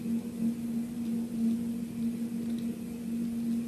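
Steady low droning hum from the sky: one deep tone with a fainter higher tone above it, wavering slightly in loudness. It is the unexplained sky drone reported over Argentina in 2020, of unknown origin.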